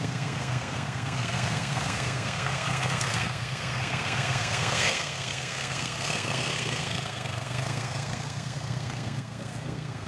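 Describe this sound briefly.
Off-road dirt bike engines running: a steady engine drone, with bikes revving up and down as riders pass.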